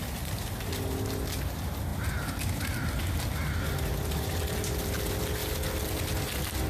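Crows cawing: three short calls from about two seconds in to about three and a half seconds in, over a steady low rumble and a faint steady hum.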